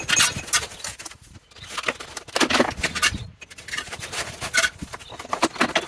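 Channel-drain grates being lifted off and set down on block paving, with scraping as sand and muck are cleared from the drain channel: a run of irregular clicks, knocks and scrapes.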